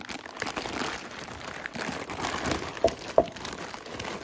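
Thin plastic bag crinkling and rustling as it is untied and peeled back by hand, with two louder, sharper crackles about three seconds in.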